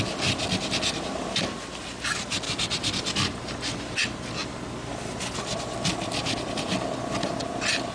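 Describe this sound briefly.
Kitchen knife cutting grapefruit peel and pith away in runs of quick scratchy strokes, with a few louder sharp clicks in between.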